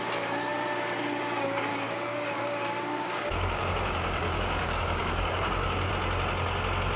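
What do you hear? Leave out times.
Farm machinery running steadily. First a sod harvester's engine and conveyor with a wavering whine.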